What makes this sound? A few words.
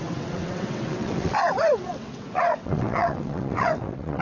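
dog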